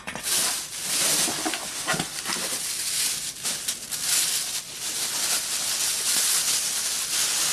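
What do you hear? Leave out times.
Thin plastic bags and crumpled newspaper packing rustling and crinkling loudly as hands dig through a cardboard parcel and unwrap parts, with a few brief pauses.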